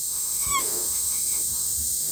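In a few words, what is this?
footsteps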